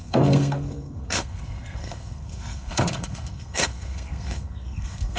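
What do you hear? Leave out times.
Steel shovel digging in a flower bed: irregular scrapes and thuds of the blade cutting into soil and roots, with clods dropped into a wheelbarrow.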